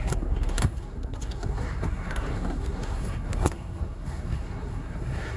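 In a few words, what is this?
handling noise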